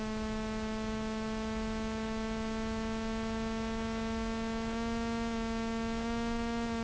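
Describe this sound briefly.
A faint steady hum with a row of overtones.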